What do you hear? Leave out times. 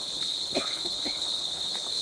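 Steady high-pitched chorus of forest insects, a continuous drone.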